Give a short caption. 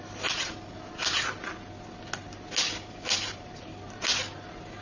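Kitchen knife slicing a tomato.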